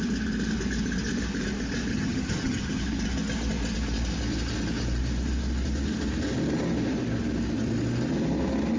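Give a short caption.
Ford 351 Windsor V8, bored and stroked to 427 cubic inches with a four-barrel carburettor, starting at once and settling into a steady idle.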